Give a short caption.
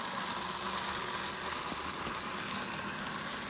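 Lionel O gauge model train running on its layout: a steady whir of the electric motor and rumble of wheels on the track.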